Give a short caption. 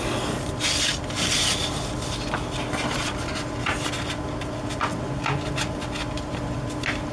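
A sheet of origami paper being handled and folded by hand: irregular rustling and rubbing as fingers smooth and crease the folds, with scattered short sharp ticks.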